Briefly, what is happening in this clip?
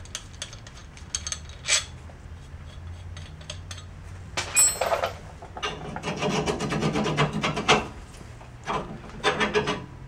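Hand ratchet wrench clicking in quick runs as the nuts are run down on new leaf-spring U-bolts.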